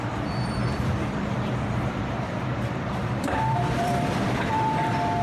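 Metro platform screen door chime: a sharp click, then a two-tone high-low chime sounding twice, over the steady low hum of the station and train.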